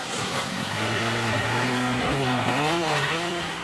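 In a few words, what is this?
car engine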